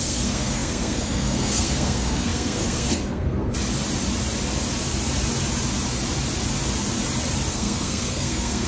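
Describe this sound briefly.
A SATA 5000 RP HVLP spray gun with a 1.4 tip is spraying Global 8085 sealer at about 27 PSI, giving a steady hiss of compressed air and atomised paint.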